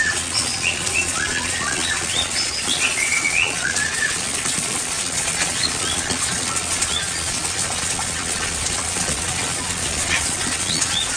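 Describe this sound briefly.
Steady hiss of falling water in an aviary.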